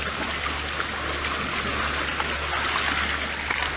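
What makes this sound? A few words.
waves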